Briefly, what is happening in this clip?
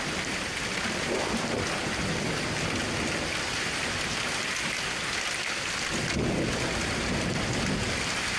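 Steady rain falling.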